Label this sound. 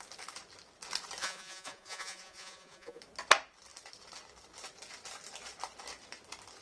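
plastic packaging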